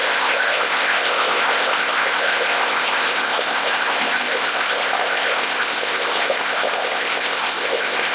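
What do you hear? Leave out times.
River water rushing over a wide, low waterfall, a steady even hiss without change.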